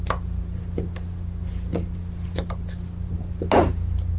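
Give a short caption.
Scattered soft clicks and taps of hands touching and brushing together while signing.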